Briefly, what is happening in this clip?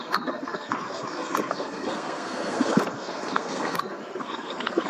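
Steady rushing outdoor noise with scattered short, high bird chirps and whistles throughout.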